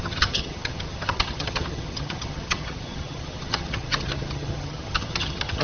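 Typing on a computer keyboard: a run of irregular key clicks as a short line of text is typed.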